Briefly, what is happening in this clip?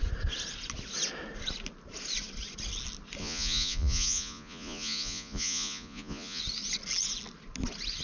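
Fly line being stripped through the rod guides by hand.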